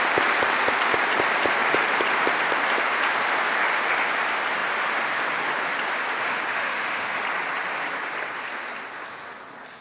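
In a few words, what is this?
applause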